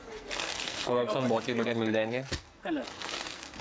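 Clear plastic packaging on folded suits crinkling as the packs are handled and laid down, in two stretches about three seconds apart.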